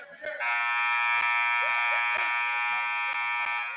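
Gym scoreboard horn sounding one long, steady blast of a bit over three seconds, starting about half a second in, in a large echoing gym. It marks the end of a timeout, with the players heading back onto the court.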